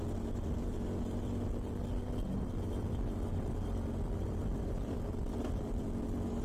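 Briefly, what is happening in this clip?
Onboard sound of a Briggs & Stratton LO206 four-stroke single-cylinder kart engine running hard at racing speed, its pitch holding fairly steady with slight dips through the corners, under a heavy low rumble.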